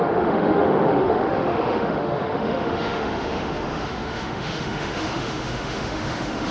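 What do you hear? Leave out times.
Twin-engine jet airliner engines heard close to a runway during landings: loud and steady for the first two-thirds.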